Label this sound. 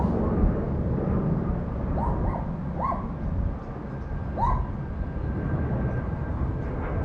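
dog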